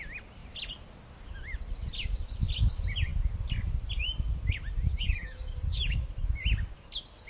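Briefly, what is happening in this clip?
Songbirds singing continuously, with many quick rising and falling chirps and repeated trills.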